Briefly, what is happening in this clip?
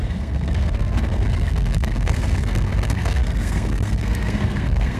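London black cab's engine running as the cab drives, heard from inside the cab with road and tyre noise.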